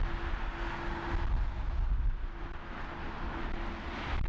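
Boeing 787 Dreamliner's GEnx turbofan engines running at taxi power as the airliner rolls toward the runway. A loud, steady jet rumble with a low hum that comes and goes.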